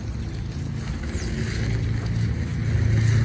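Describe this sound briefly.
Steady low hum of a vehicle engine running, with a few faint high chirps over it.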